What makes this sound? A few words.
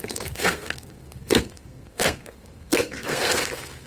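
slime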